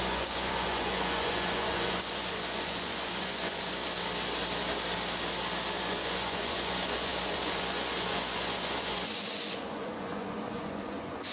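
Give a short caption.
Gravity-feed paint spray gun hissing as black base coat is sprayed onto small parts, in long passes broken again and again by short gaps where the trigger is let off.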